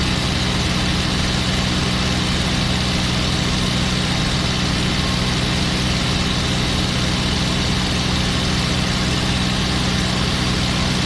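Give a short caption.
P-51 Mustang's V-12 piston engine running steadily in formation flight, heard from the cockpit, with a constant hiss of rushing air over it.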